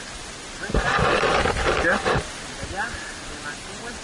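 A person's voice, a brief indistinct burst of speech or shouting about a second in, lasting about a second and a half.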